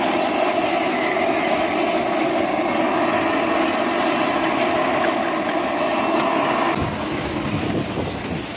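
Self-service car-wash vacuum running steadily, its hose sucking dirt out of a car's interior, then cutting off about six and a half seconds in as its paid time runs out.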